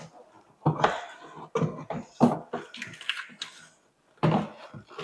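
A metal mounting plate and heavy battery cables knocking and clattering against a golf cart's plastic body as they are test-fitted into place: a string of short, irregular knocks.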